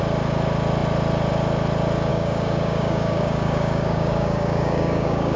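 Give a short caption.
A riding mower's 15.5 hp Briggs & Stratton engine runs steadily.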